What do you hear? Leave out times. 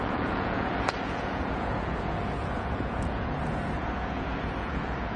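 A Taiwan Railway freight train headed by three diesel locomotives passing.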